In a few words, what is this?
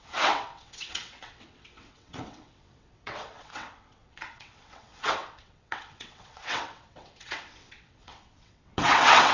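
trowel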